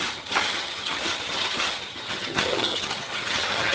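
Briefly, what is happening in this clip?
Crinkling and rustling of brown packing paper and plastic wrap being pulled off and handled, a dense run of small crackles.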